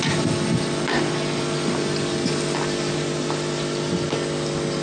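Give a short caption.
A steady hum with a few sharp knocks.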